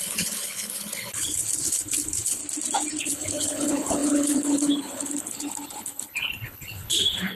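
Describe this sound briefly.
Oil and coconut dosa batter sizzling on a hot nonstick tawa.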